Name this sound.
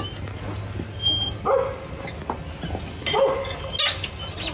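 dog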